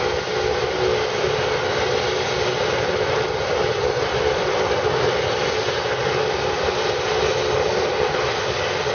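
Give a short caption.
AugustaWestland AW139 helicopter running on the ground with its rotors turning. Its twin Pratt & Whitney Canada PT6C turboshaft engines and the rotors make a steady, loud whine and whir, not yet at takeoff power.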